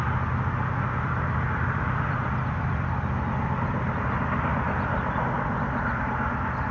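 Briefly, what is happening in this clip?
Freight train's diesel locomotives working hard, a steady low engine drone that slowly fades as the train pulls away.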